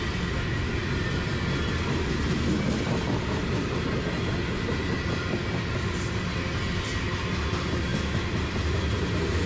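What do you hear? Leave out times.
Freight train of covered grain hopper cars rolling past close by: a steady, continuous rumble of steel wheels on the rails.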